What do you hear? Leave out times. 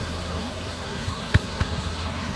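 Quadcopter drone propellers buzzing steadily.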